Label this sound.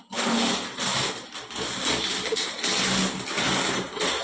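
plastic bag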